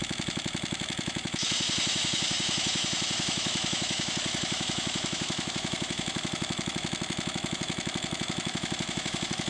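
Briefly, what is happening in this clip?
Vintage Suffolk stationary engine running steadily with rapid, even firing, driving a belt-driven single-cylinder air compressor that is pumping up a pressure sprayer.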